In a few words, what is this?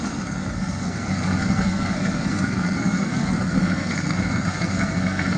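combine harvester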